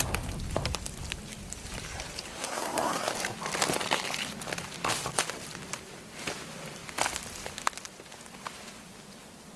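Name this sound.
branches and tarp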